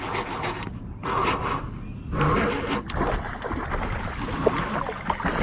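Baitcasting reel being cranked as a hooked bass is reeled in, with irregular rustling and scraping from the hands and reel close to the microphone.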